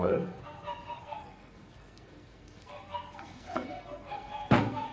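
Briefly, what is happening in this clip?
Gloved hands kneading and pressing wet clay onto a stone slab, with several dull thumps as it is patted down.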